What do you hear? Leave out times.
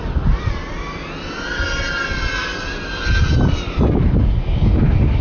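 FPV drone's motors buzzing as it flies nearby, the pitch sliding up and down with the throttle.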